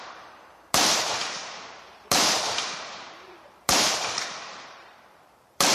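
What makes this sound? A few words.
rifle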